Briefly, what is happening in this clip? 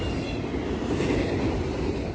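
Double-stack intermodal freight cars of a BNSF Z train rolling past at close range, wheels clattering on the rails.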